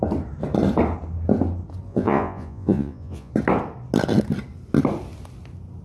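Carved Dutch wooden shoes (klompen) clopping on a concrete walkway as a man walks in them, about two hollow knocks a second, the loudest step about four and a half seconds in, then the steps stop.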